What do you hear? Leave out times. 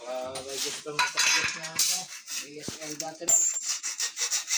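Rough scraping and rasping strokes from hand work on plastic cable trunking, coming fast and unevenly with short pauses.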